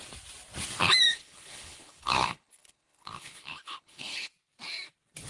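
Piglet squealing as it is held in a Komodo dragon's jaws: several separate squeals, the loudest about half a second in and another about two seconds in, then shorter broken calls.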